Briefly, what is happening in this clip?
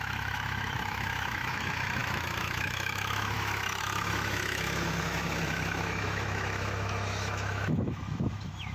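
Swaraj 855 FE tractor's three-cylinder diesel engine running steadily under load as it pulls a cultivator through the soil.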